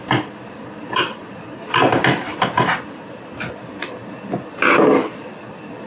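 Small screwdriver turning the screws that fix a 2.5-inch SSD into a metal 3.5-inch drive enclosure: scattered light clicks and short metal scrapes, with a longer, louder scrape about four and a half seconds in.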